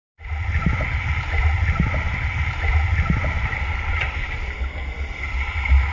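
Steady underwater rush of stream water, starting abruptly about half a second in, with a low rumble and a few soft knocks.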